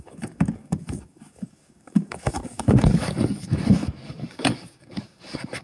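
Irregular knocks, bumps and rubbing of the recording phone being handled and moved right against the microphone, loudest a little after two and a half seconds in.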